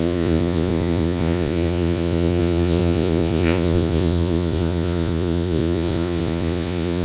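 Hydraulic scrap metal baler's power unit running with a steady hum while its ejection ram pushes out a compressed bale, with a brief metallic click about three and a half seconds in.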